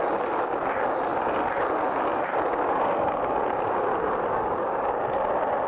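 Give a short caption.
Skateboard wheels rolling steadily over pavement, a continuous gritty noise with a few faint clicks.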